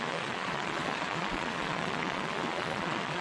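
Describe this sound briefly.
River water rushing steadily over a low stone weir, an even unbroken rush of whitewater.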